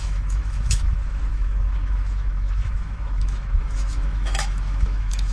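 Scattered light clinks and taps of plates and cutlery as a meal is eaten, over a steady low rumble.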